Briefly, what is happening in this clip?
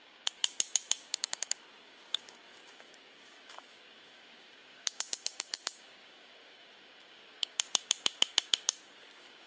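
Small Gränsfors hatchet tapping wooden wedges into a wet birch round to split it: quick runs of sharp, ringing knocks, about five to ten hits in each run, seven runs in all with short pauses between.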